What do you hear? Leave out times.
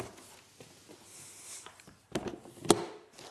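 Unpacking a cardboard shipping box: cardboard flaps scraping, plastic wrap crinkling and tearing, and occasional thunks as the foam-packed sewing machine is handled. The sounds come in irregular bursts.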